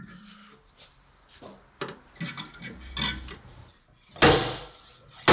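Metal tools clinking against sheet metal, then two loud, sharp, ringing metallic impacts about a second apart, from dent-pulling work on a Porsche GT3 RS side panel with welded-on pull pins.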